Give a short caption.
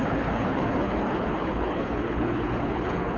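Steady rumble and hiss of road traffic, with a faint engine hum.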